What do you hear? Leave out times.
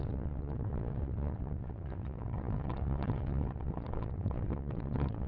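Inside the cabin of a 2006 Holden Barina driven hard on a loose-surface khanacross course: the engine under load over a continuous rumble from the tyres and floor, with frequent irregular clicks that fit gravel striking the underbody.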